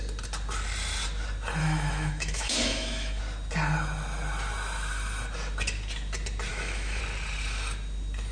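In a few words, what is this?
laughter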